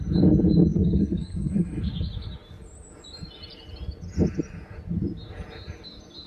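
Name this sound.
bird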